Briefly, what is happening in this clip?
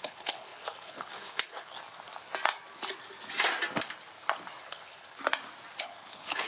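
Dry straw rustling and crackling as it is fed by hand into a straw-fired rocket stove and catches fire.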